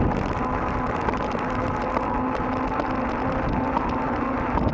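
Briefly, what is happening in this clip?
Wind buffeting the microphone of a moving bicycle rider.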